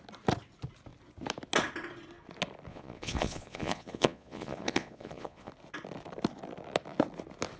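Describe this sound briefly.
Gift wrapping paper being torn and crumpled by hand, a dense, irregular run of rips, crinkles and sharp rustles.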